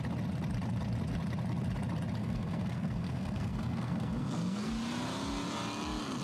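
Rock bouncer buggy's engine running loud and steady at low revs, then revving up about four and a half seconds in as the buggy launches up the dirt hill. The revs dip once briefly and climb again near the end.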